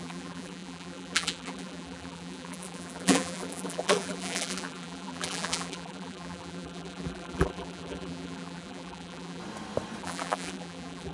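Scattered short clicks and knocks from handling welding cables and gear, over a steady low hum.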